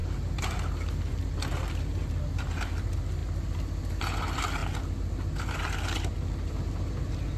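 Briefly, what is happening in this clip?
Concrete mixer truck's diesel engine running steadily at a low pitch.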